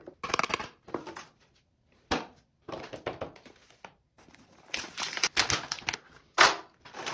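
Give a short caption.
Toiletries and plastic bottles being set down one after another into clear plastic organizer bins in a vanity drawer: short plastic clacks and knocks with silent gaps between, and a few longer stretches of packaging rustling.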